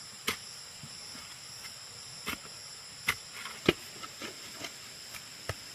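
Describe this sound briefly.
Steady high-pitched drone of insects throughout.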